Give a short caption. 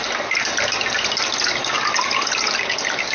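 A thin stream of water falling into a water-filled ceramic basin, a continuous trickle of many small drips and splashes.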